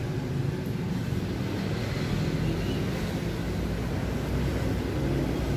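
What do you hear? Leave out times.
Street traffic noise.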